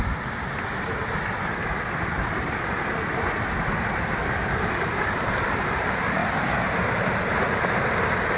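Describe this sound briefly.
Muddy, fast-flowing stream running bank-full and pouring over a small drop in its channel.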